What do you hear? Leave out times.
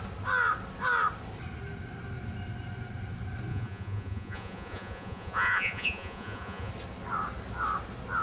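A bird calling in short, repeated calls.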